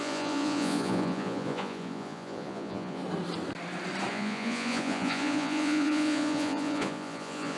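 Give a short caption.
Pak-Mor rear-loader garbage truck's engine and hydraulics running with a steady hum while its cart tipper lifts and empties a recycling cart, with scattered clanks and knocks from the cart and the falling recyclables.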